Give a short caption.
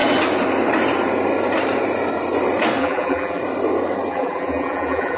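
Komatsu PC200-7 hydraulic excavator at work: its six-cylinder diesel running under load, with a high whine that rises and falls in waves as the boom and bucket move, and several sharp metal clanks.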